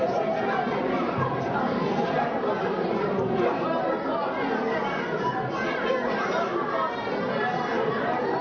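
A group of boys all talking over one another, a steady babble of chatter with no single voice standing out.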